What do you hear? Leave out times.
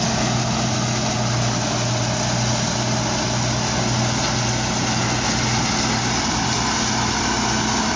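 John Deere 4420 combine running steadily while harvesting corn: a constant engine and machinery hum with a strong low tone.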